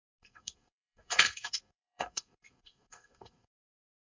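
Short rustles and taps from handling felt strips and glue dots on a craft table, a handful of brief sounds with the loudest cluster about one and a half seconds in, then silence.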